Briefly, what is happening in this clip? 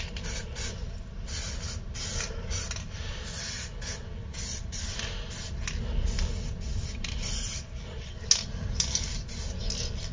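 Aerosol spray can of gold paint hissing in many short bursts.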